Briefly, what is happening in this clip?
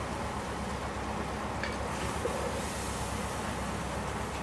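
Onion-and-tomato masala frying in oil in an aluminium pot on a gas stove: a steady sizzle over a low hum, with a few light utensil taps.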